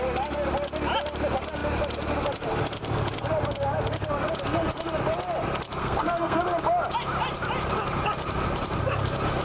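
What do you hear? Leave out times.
Hooves of trotting horses clip-clopping on a tarmac road as they pull two-wheeled rekla racing carts, under continuous shouting voices.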